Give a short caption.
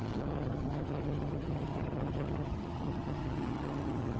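Kenworth T800 dump truck's Cummins X15 diesel engine running steadily under way, heard from inside the cab mixed with road and wind noise through the open windows.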